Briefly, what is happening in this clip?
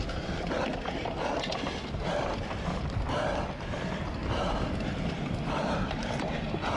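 Cyclocross bike ridden hard over rough off-road ground: tyres rolling and the chain and frame rattling, with a few sharp clicks and knocks.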